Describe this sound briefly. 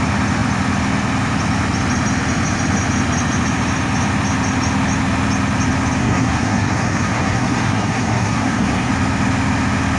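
Hydraulic excavator's diesel engine running steadily, with a low even hum. A faint, rapid, high-pitched ticking comes and goes over it.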